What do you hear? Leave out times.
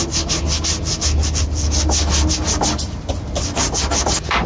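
Small brush scrubbing wet plastic CRT computer parts in soapy water.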